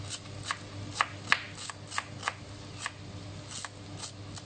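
Kitchen knife chopping fresh coriander on a plastic cutting board: a run of sharp taps of the blade on the board, a little over two a second and slightly uneven, over a steady low hum.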